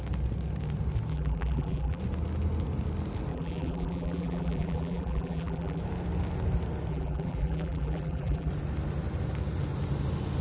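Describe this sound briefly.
Low, steady rumble of approaching diesel freight locomotives, GE Evolution-series units, growing slightly louder.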